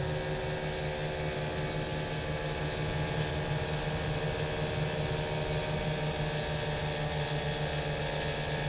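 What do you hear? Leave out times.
Gemini Hummingbird 103 ultralight's engines droning steadily in the distance as it approaches to land, over a steady high-pitched hiss.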